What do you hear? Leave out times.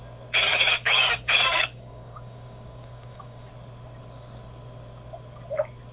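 Outdoor wildlife-camera sound.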